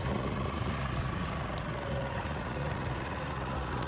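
Outboard motor of a small inflatable boat running steadily under way, with a low, even pulsing and a faint engine tone that drifts a little in pitch.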